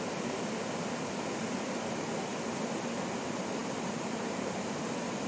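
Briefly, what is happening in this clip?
River water rushing over boulders and white-water rapids, a steady, unbroken rush.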